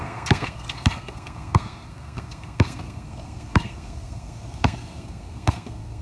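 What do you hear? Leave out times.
Basketball dribbled on an outdoor hard court.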